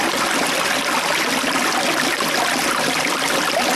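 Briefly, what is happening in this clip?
Steady rushing of running water, like a stream, with no change in level.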